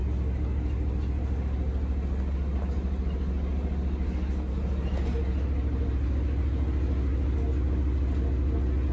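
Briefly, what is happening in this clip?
LiAZ-677MB city bus engine running steadily, a loud low hum that holds its pitch.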